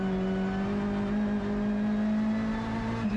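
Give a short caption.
Hyundai i30 N TCR touring car's turbocharged four-cylinder engine at racing speed, heard from inside the stripped cabin.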